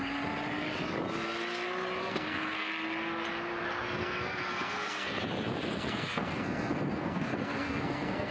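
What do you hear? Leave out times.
Race car engines at full throttle, the pitch climbing through each gear and dropping back at every upshift, as several cars go by one after another.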